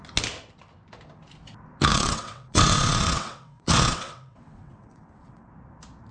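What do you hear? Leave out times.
Pneumatic rivet gun driving solid aluminium rivets into an aircraft wing's main spar.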